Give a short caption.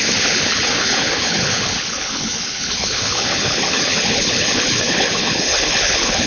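Hot air rework station blowing a steady hiss of hot air, used to desolder a component from a laptop motherboard for replacement.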